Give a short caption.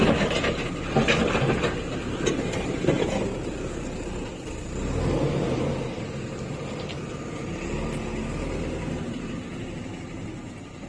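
JCB backhoe loader's diesel engine running under load as the front loader bucket pushes soil, rising and falling with the work.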